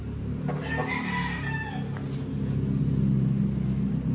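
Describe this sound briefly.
Gamecocks crowing.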